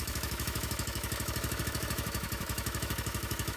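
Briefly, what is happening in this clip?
Small gasoline engine on a portable water transfer pump running slowly with an uneven firing beat.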